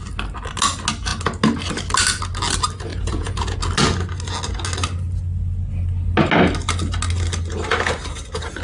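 Screwdriver prying the plastic cover off the terminal box on a mini fridge's compressor: scattered clicks and scrapes of plastic, with two sharp snaps, one about three and a half seconds in and one a couple of seconds later.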